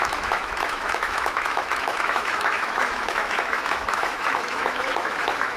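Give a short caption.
Crowd applauding steadily just after a brass band has stopped playing.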